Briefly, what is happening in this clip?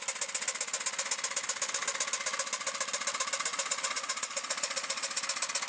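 Quarter-scale steam traction engine running, its exhaust giving a rapid, steady beat over a constant hiss of steam.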